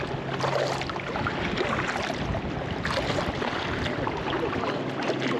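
Lake water lapping and splashing around a kayak, with many small irregular drips and splashes.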